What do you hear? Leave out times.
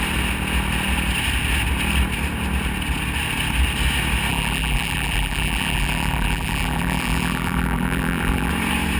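Dirt bike engine running under throttle on a gravel trail.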